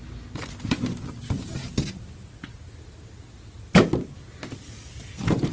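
Cardboard doll boxes being handled: scrapes and light knocks as a boxed doll is lifted out of a stack and put back, with a sharper knock about two-thirds of the way in.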